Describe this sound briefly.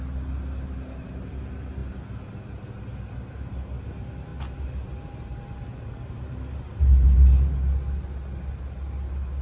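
Steady low rumble.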